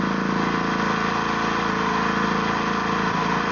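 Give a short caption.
Small petrol engine of an IW Mauki H6.5 mole exterminator running steadily at idle, its exhaust being pushed through a hose into the mole tunnels.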